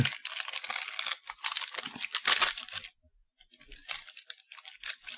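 Plastic snack wrapper of an individually packed custard financier cake being torn open and crinkled. Rough tearing and rustling runs for about three seconds, then softer, scattered crinkling.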